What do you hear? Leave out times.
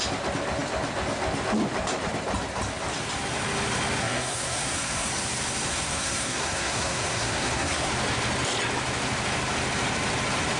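Band sawmill machinery running steadily, a continuous mechanical drone.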